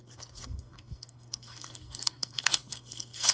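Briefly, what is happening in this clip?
Clear tape being peeled off a folded paper envelope, with the paper crinkling: irregular sharp crackles and short rustles.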